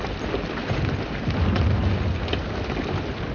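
Continuous rumble of an artillery bombardment, heavy and low with crackle over it, swelling louder a couple of times.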